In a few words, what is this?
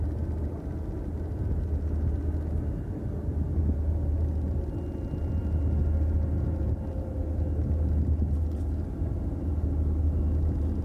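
diesel locomotive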